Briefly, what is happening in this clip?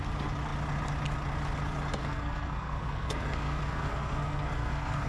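A vehicle engine idling steadily, a low, even hum that holds its pitch throughout. A few light clicks sound over it.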